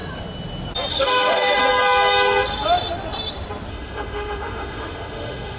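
A vehicle horn sounds one steady blast lasting just over a second, about a second in. Crowd chatter and street traffic run underneath.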